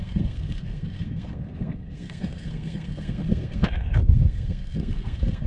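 Wind buffeting the microphone over water sloshing against a small outrigger boat's hull, a steady low rumble with scattered thumps. There is one sharp knock about four seconds in.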